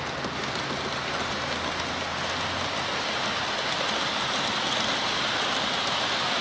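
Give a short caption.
OO gauge model trains running on the layout's track: a steady rattling hiss of small metal wheels on rail.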